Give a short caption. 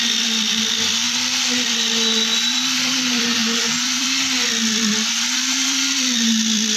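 Concrete needle vibrator running steadily, compacting freshly poured concrete.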